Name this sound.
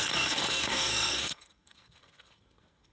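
table saw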